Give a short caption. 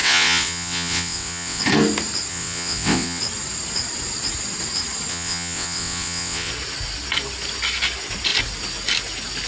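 Insects chirping steadily in a high, continuous trill, with many irregular sharp knocks and clacks scattered throughout.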